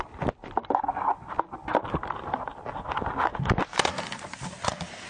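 Irregular clicks, knocks and rustling of objects being handled close to the microphone, with a louder knock about three and a half seconds in.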